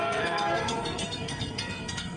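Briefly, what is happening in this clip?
Approaching CSX freight locomotive's multi-chime air horn sounding two long blasts.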